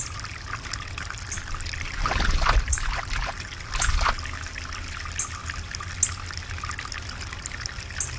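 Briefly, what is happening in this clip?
Female northern cardinal bathing in a shallow stone bird bath, splashing the water in several short bouts.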